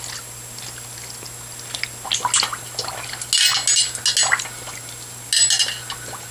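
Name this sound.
dog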